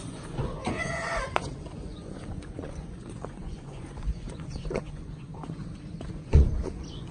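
A chicken gives one short call about a second in, over footsteps on dry dirt. A heavy low thump comes near the end.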